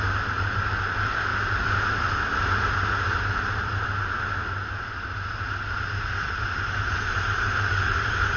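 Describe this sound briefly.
Motorcycle riding at road speed, heard from a handlebar-mounted camera: steady engine and wind rush.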